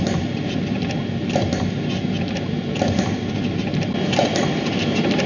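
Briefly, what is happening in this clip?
MEC SH-3 spring-forming machine running through its cycle.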